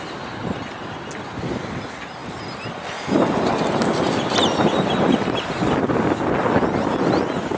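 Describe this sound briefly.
Roadside ambience with traffic noise and a few short bird chirps.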